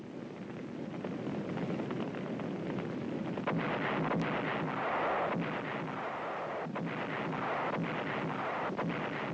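Battle noise of artillery and gunfire: a dense, rumbling din that grows louder, broken by several sharp shots from about three seconds in.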